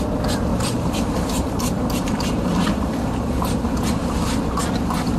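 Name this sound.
spray bottle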